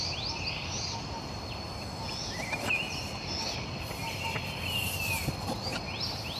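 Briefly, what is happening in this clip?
Forest ambience.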